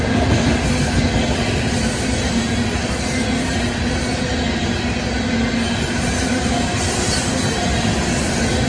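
Loaded tank-car freight train rolling past, a steady rumble of steel wheels on rail.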